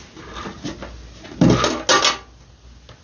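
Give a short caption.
Foil trading-card booster-pack wrappers crinkling as they are handled and opened, in a string of bursts with short pauses between them.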